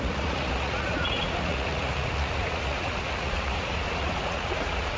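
Steady rushing of flowing water, an even outdoor wash of noise, with a brief faint chirp about a second in.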